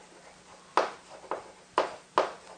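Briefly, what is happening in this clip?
Chalk writing on a chalkboard.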